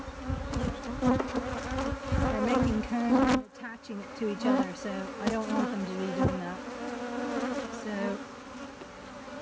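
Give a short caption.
Many honeybees buzzing around an open hive in a steady, wavering hum. Frequent short sharp knocks sound over it.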